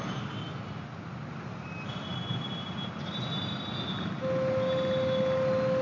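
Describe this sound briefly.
Highway road noise from a moving vehicle, with vehicle horns sounding over it.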